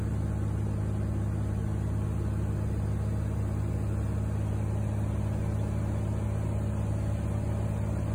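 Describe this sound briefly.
Single-engine Cessna's piston engine and propeller running steadily, heard from inside the cockpit as a loud low hum.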